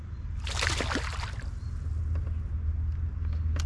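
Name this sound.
water splash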